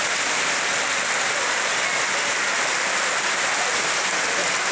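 Floodwater rushing fast and turbulent down a street: a steady, even wash of water noise.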